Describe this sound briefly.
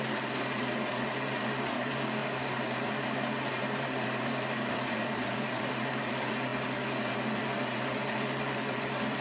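Titus coffee grinder starting up and running steadily, its electric motor humming while the burrs grind coffee beans into a portafilter.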